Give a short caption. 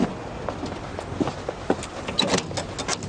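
Steady outdoor traffic rumble.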